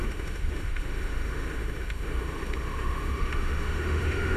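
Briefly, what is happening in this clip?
Dirt bike engine running under way, with a heavy low rumble of wind on the microphone.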